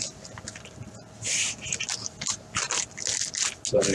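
The wrapper of a trading-card pack crinkling and crackling as it is handled: a brief rustle about one and a half seconds in, then a run of short, light crackles and clicks.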